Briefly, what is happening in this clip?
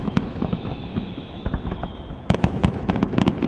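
Aerial fireworks display: shells bursting in a rapid mix of bangs and crackling.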